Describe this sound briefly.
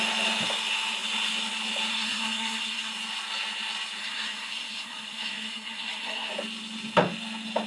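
Benchtop drill press: a few knocks and clicks as a glass jar is set in place.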